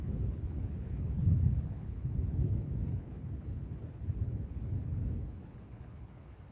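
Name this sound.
thunder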